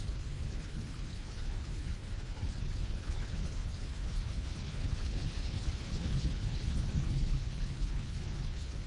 Suburb ambience, light rain, raindrops on concrete, heavy wind, thunders. Recording was made with 3DIO + Sound Devices Mix Pre 10 II.